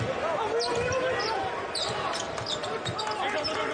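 On-court basketball game sound: a ball bouncing on a hardwood floor, sneakers squeaking in short chirps, and players' voices calling out.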